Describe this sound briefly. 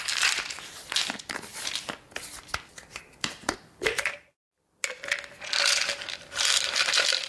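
Plastic pill bottle being handled, its cap worked open and shut, in a run of short bursts of clicks and rustling with silent gaps between them.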